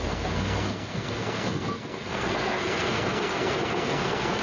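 Open-sided safari truck driving along a dirt track: engine running with rumbling road and wind noise, growing louder a little over two seconds in as it picks up speed.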